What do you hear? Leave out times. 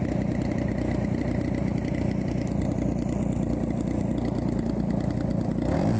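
Giant-scale radio-control model airplane engine running steadily at low throttle.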